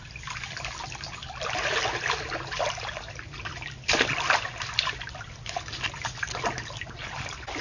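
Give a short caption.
Water splashing and sloshing in irregular bursts as a person wades through a shallow stream and gropes in the water along the bank by hand, feeling for fish.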